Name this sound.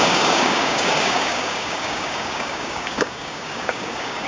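ocean waves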